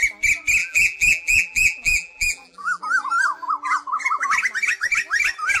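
Asian koels calling: a run of about ten sharp, evenly spaced notes at about four a second, then, from about three seconds in, a faster bubbling series of notes that rise steeply toward the end.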